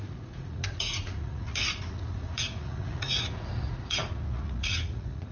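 Metal spoon scraping and clinking against a plate while mixing chopped onion, tomato, capsicum and green chilli, in about nine short, uneven strokes.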